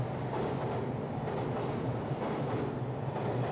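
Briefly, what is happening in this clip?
Long container freight train running through the station on the nearest track.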